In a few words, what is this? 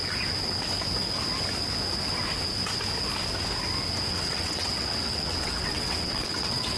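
insect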